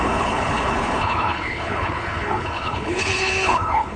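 A wash of pouring water in the first second, then an animal bleating several times, with a long, quavering bleat near the end.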